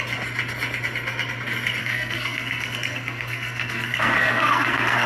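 Audio of a hand-held walk-through video played back through a phone speaker: a steady low hum and noisy, hissy ambience that grows louder about three and a half seconds in. It is presented as holding a muffled woman's voice calling for help.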